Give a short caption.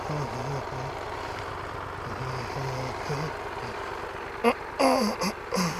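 Triumph Tiger 1200 GT Pro's three-cylinder engine idling steadily while the bike stands at the roadside.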